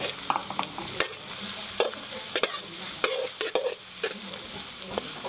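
Chopped garlic and grated carrot sizzling in hot oil in a metal wok. A metal ladle stirs them, scraping and clicking against the wok many times at uneven intervals.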